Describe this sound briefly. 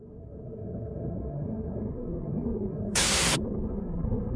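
A low, dark drone swells in after an abrupt cut.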